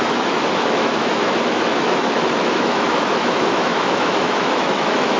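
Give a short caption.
850 W PWM radiator cooling fan from a 2005 Mercedes M500, running at high speed on a 10 Hz PWM signal: a loud, steady rush of air.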